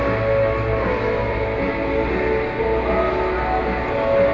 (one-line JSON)
{"title": "中正區幸福里, Taipei City - Student movement", "date": "2014-04-01 13:23:00", "description": "Walking through the site in protest, People and students occupied the Legislature Yuan（Occupied Parliament）", "latitude": "25.04", "longitude": "121.52", "altitude": "9", "timezone": "Asia/Taipei"}